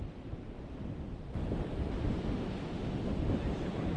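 Wind rumbling on the microphone over the wash of surf. About one and a half seconds in, the sound changes abruptly to a louder, brighter wash of waves and wind.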